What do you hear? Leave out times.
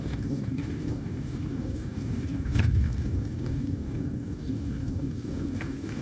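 Wet gill net being hauled aboard a small boat: water pouring and dripping off the mesh and a load of tamban sardines, with scattered light clicks over a steady low rumble.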